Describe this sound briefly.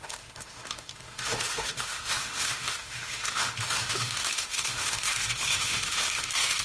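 Zip-top plastic bag of sequins crinkling as it is handled.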